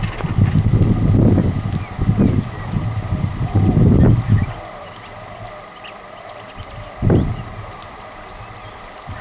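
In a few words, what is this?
vehicle engine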